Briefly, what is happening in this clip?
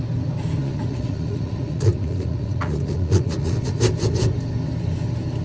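A steady low machine hum, with light metallic clicks and clinks as the transmitter tube's metal chimney is worked up off the tube, a few at a time.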